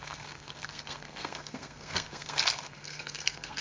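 Rustling, crinkling and small clicks as a hand digs into a nylon first-aid pouch and pulls out a small plastic pill box, louder bursts of handling noise about halfway through.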